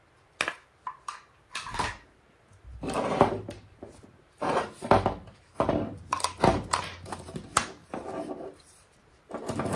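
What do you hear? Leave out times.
Handling noise: plastic accessories (a 12V car-socket power adapter with its coiled cord and a 20V battery pack) being picked up, knocked together and set down on a wooden table, in irregular bunches of clatter and knocks with quiet gaps between.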